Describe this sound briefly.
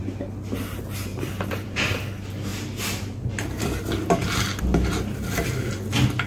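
Plastic serving spoon scraping and knocking against a nonstick saucepan as popped popcorn is scooped out, with light rustles as the popcorn is tipped into a paper cup.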